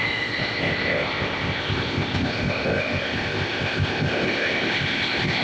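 Koleje Mazowieckie electric multiple unit rolling slowly along the platform, a steady running noise with a faint high whine.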